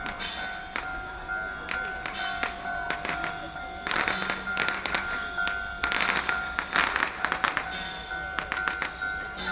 Baixi, 白沙屯, 通霄鎮 - In the railway level road
Matsu Pilgrimage Procession, Crowded crowd, Fireworks and firecrackers sound